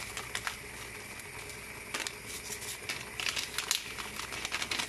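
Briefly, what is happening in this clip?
Tomato sauce simmering in a frying pan, a steady low bubbling hiss.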